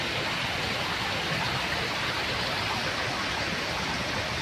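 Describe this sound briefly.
Steady rushing of running water from a garden stream and cascade.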